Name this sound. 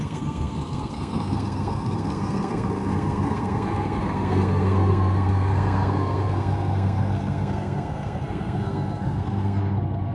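engine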